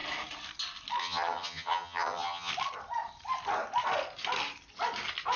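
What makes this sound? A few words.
dog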